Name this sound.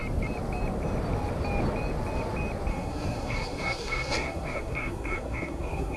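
variometer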